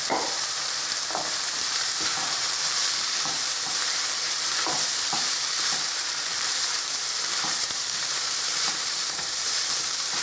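Chicken and vegetable stir-fry sizzling steadily in a hot wok, with the spatula scraping and knocking against the pan every second or so as it is stirred.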